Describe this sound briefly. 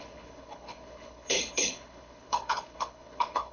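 Metal spoon tapping and scraping against a small tomato paste can and the pot, in several quick runs of sharp taps with single taps between, as the paste is knocked out of the can into the pot.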